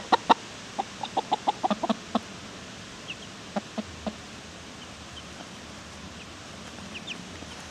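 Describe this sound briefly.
Hens dust bathing in loose dirt.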